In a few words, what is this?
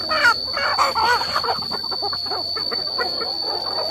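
chicken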